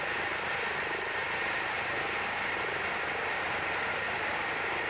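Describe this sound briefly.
Eurocopter EC135 rescue helicopter's twin turbines and rotor running at take-off power, with a steady high whine.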